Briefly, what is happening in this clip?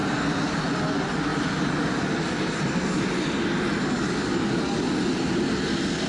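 Short 360's twin PT6A turboprop engines running loud and steady as the aircraft rolls along the runway.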